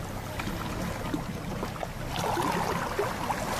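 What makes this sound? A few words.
waves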